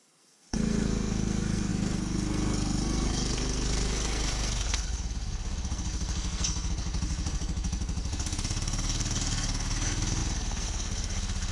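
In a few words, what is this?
UTV engine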